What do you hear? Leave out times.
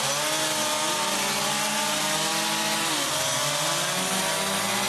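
Several chainsaws running at once while carving wood, their engine pitch rising and falling as the throttles open and close.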